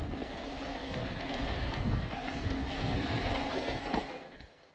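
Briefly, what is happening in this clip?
Hardtail mountain bike ridden fast over a dirt singletrack: heavy wind buffeting on the microphone over tyre rumble, with constant rattles and knocks from the bike over roots and bumps.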